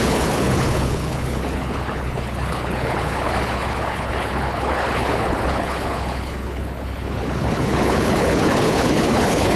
開元港, Koto island - Small port
Small port, Traffic Sound, Sound tide
Zoom H2n MS +XY